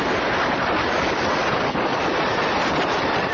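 Loud, steady wind noise buffeting the microphone of a fast-moving car, with no clear engine note. There is a brief sharp knock near the end.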